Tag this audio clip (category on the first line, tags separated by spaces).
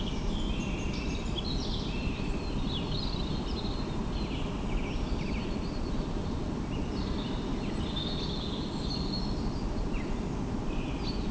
Soundscapes > Nature
natural-soundscape artistic-intervention phenological-recording alice-holt-forest soundscape sound-installation Dendrophone raspberry-pi field-recording nature data-to-sound weather-data modified-soundscape